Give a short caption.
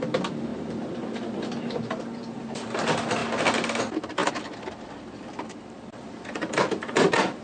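Plastic housing of an HP Photosmart C5180 printer being worked apart by hand.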